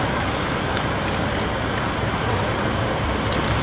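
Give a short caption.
Steady outdoor city background noise with faint, distant voices.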